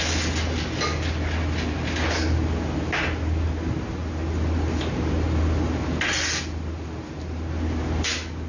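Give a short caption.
Metal transfer-case parts being picked up and set down on a steel workbench: about six irregular clanks and clinks.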